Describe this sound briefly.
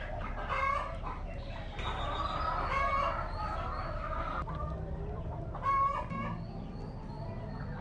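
A flock of laying hens clucking and calling.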